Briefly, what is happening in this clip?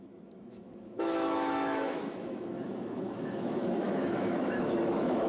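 Union Pacific diesel freight train approaching with a growing rumble.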